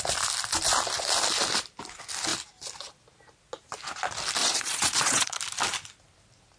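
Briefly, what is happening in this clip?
Packaging crinkling and tearing as cosmetics are unwrapped and handled, in two spells of crackling.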